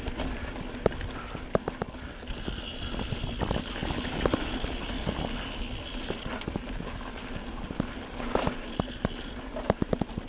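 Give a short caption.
Radon Swoop 170 mountain bike rolling fast down a dirt trail: the knobby tyres rumble over the ground with a faint hum, and the bike clatters with many short knocks over roots and bumps.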